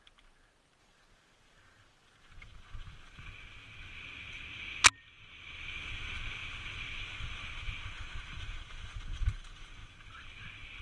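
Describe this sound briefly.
Mountain bike ridden fast over grass and a dirt track, heard from a helmet-mounted camera: wind buffeting the microphone and a steady rushing whir of the tyres.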